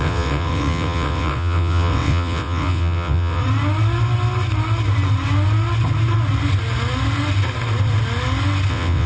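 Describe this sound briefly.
Drift car's engine revving hard again and again while drifting.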